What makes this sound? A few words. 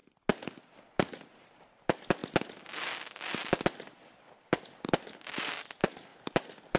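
fireworks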